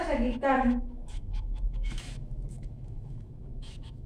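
A short voice in the first second, then a puppy's claws tapping and scraping irregularly on glazed tile stair steps as it steps its way down.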